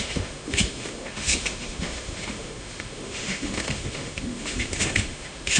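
Puppies' claws scrabbling and scratching against the wall of a whelping box as they try to climb out. The scratching comes in short, irregular bursts, with a louder flurry near the end.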